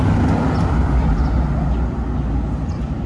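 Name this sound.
motor vehicle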